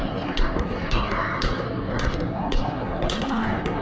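A dozen or so sharp, irregular clicks, with a toddler's brief voice about a second in.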